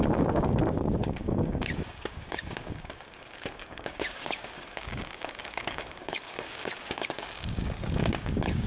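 Fireworks going off: a string of sharp, separate bangs and cracks at irregular spacing, about one a second. Wind rumbles on the microphone at the start and again near the end.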